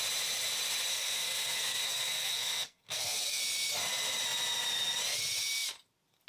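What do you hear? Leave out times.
Cordless Makita drill spinning a hole saw through a panel into a wood block, in three runs.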